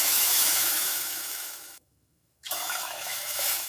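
Water pouring from a glass jug into a stainless steel saucepan of dry rice, a steady splashing fill. About halfway through it stops dead for under a second, then the pour resumes.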